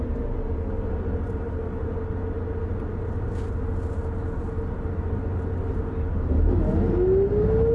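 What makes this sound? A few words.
bus engine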